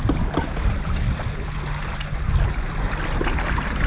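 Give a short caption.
Wind on the microphone and lake water lapping against a small fishing boat, with a few light clicks and small splashes as a hooked fish is netted.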